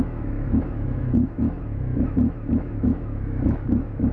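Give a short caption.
Dual-sport motorcycle engine running at low trail speed.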